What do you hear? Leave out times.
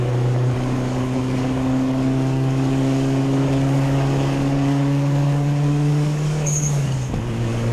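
Mitsubishi Lancer Evolution IX MR's turbocharged 4G63 four-cylinder engine on a drive.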